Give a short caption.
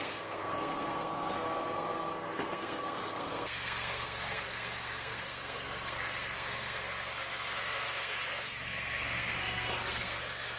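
580 Super Sucker gutter vacuum running: a steady whine with a hum underneath.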